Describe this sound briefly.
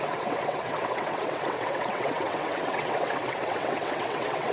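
Water cascading and splashing over stones, a steady, even rush of falling water.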